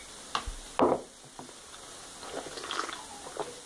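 Glass tumblers knocking: a sharp clink at the start and a louder one about a second in. Faint small sounds follow in the second half, likely sipping and swallowing of the punch.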